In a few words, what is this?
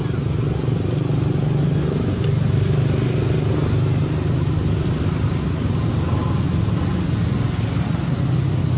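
vehicle engine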